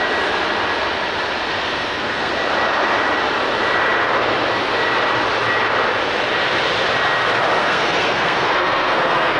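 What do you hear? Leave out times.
Boeing 737-800 airliner's CFM56-7B turbofan engines at takeoff thrust as it rolls down the runway, lifts off and climbs away.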